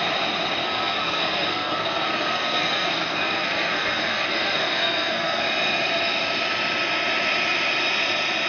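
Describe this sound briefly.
F-35 fighter jet's F135 turbofan engine running, a steady loud rush with high whining tones.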